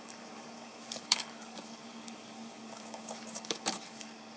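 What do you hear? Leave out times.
Scattered clicks and clinks of an impact driver's metal and plastic parts being handled and set down on cardboard during hand disassembly.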